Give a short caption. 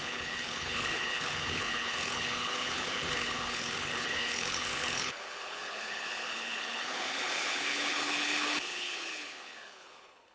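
Electric hand mixer running, its beaters whirring through cream cheese in a glass bowl, the motor whine stepping up and down in pitch.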